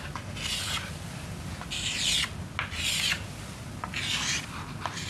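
Chalk scratching faintly on a chalkboard in about five short strokes, with a few sharp taps where the chalk strikes the board.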